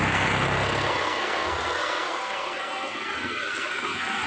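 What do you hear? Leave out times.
Road traffic.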